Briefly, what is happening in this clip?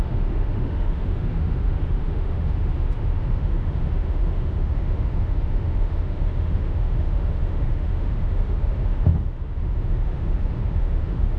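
Car driving at a steady pace, a constant low rumble of road and engine noise.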